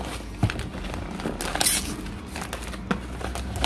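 Brown paper wrapping being torn and crumpled by hand as it is pulled off a cardboard box: irregular crinkling and rustling, with a louder crackle about two seconds in.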